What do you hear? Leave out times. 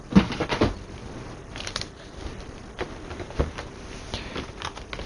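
Packaging being pulled open and handled.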